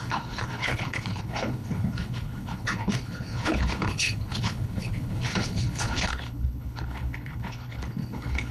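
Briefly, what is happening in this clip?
Irregular small clicks, taps and rattles of plastic and metal parts and wiring being handled and fitted onto a Husqvarna 440 chainsaw's carburetor area, over a steady low hum.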